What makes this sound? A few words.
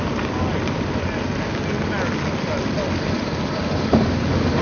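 vehicle engine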